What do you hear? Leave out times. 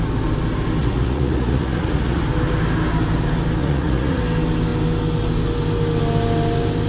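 Caterpillar 432F2 backhoe loader's diesel engine running steadily, heard from inside the cab, while the backhoe arm is worked.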